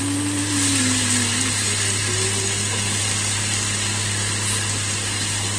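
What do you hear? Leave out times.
A steady low mechanical hum, like a small motor running.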